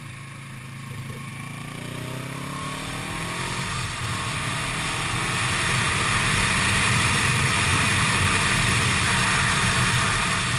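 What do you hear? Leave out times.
Kawasaki ER-6n's parallel-twin engine pulling up through the revs, easing off and pulling up again, heard from on board the moving bike. Wind rushes past, louder as speed builds.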